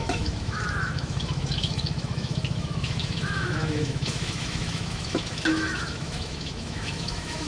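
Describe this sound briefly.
Battered chicken pieces deep-frying in hot oil in a kadai, a steady sizzle, with a couple of sharp clinks of the utensil against the pan.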